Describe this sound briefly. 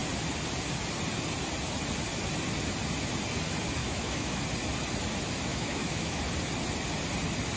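Wide, low curtain waterfall pouring over a rock ledge onto a rocky riverbed: a steady, unbroken rush of falling water.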